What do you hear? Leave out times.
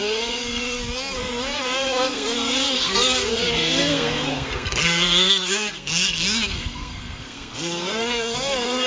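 Losi 5ive-T 1/5-scale RC truck's 23cc two-stroke petrol engine revving up and down under throttle as it is driven, its pitch rising and falling over and over.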